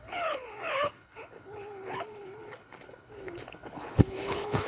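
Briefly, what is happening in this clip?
Newborn beagle puppies whimpering and squeaking over and over while nursing, in short wavering high-pitched cries.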